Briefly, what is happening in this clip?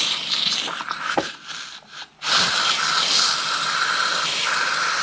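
Instant Pot steam release valve venting under a paper towel, hissing and sputtering as it spits out foamy, creamy cooking liquid during a pressure release.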